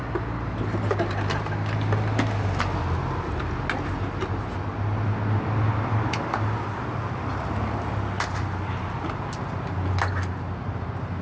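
Steady low hum of street background with a handful of sharp, separate clicks and clacks of a plastic water bottle being grabbed from the dog's mouth and dropped on the pavement.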